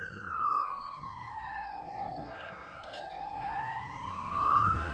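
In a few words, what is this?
siren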